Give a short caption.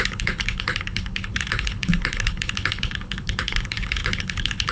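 Continuous fast typing on a Haven TKL mechanical keyboard with Cherry switches (black housings, teal stems), an aluminium plate, a foam-filled case and GMK Lavender keycaps. It is a dense stream of crisp keystrokes, broken by a few short pauses.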